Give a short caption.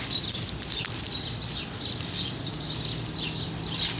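Scattered light clicks and rustles of hands and a handheld phone moving over garden soil and plants, over a low steady outdoor rumble.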